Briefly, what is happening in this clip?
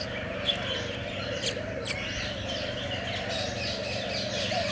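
A dense chorus of many birds chirping and tweeting without pause, over a steady low hum.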